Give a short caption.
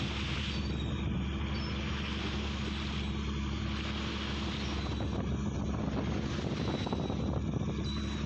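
Steady drone of a boat's engine under wind buffeting the microphone and the wash of the sea in big waves.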